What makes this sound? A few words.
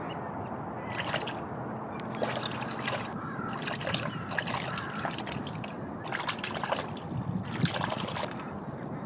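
duck bathing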